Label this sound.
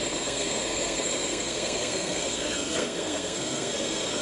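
gas torch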